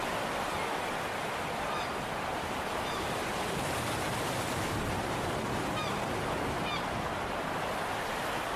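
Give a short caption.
Steady rush of sea waves and wind buffeting the microphone.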